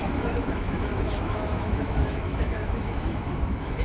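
Steady rumble of a passenger train carriage in motion, heard from inside, with voices faintly in the background.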